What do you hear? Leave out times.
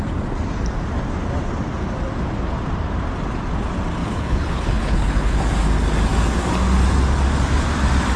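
Road traffic.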